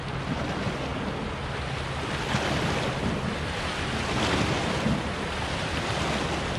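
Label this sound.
waves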